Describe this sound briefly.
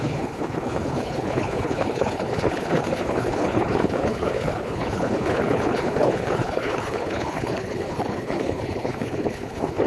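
A vehicle's engine running as it travels along a rough dirt lane, with wind rumbling on the microphone.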